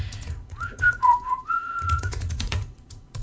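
Keystrokes on a computer keyboard typing code, with a short whistled tune of a few notes about half a second in.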